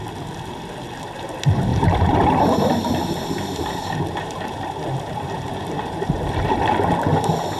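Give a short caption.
A scuba diver breathing through a regulator underwater.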